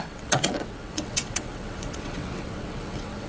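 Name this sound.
pump motor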